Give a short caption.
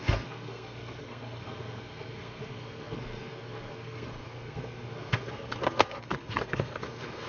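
Dry cereal poured from its box into a bowl.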